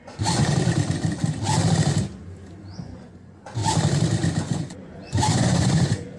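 Black domestic straight-stitch sewing machine running in short stop-start runs of one to two seconds, about four in all, as piping is stitched around a neckline.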